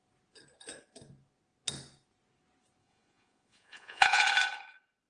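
Glass swing-top jar being shut: a few clicks of the wire clasp, then a sharp clink of the glass lid closing on the jar. About four seconds in comes the loudest sound, a clatter of almonds and walnuts tipped into a stainless steel frying pan, with the pan ringing briefly.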